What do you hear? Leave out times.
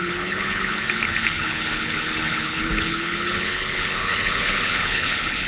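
Snowmobile engine idling steadily.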